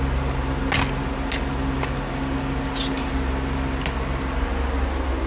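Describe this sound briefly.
Plastic DVD case being handled and opened: about six short, sharp clicks.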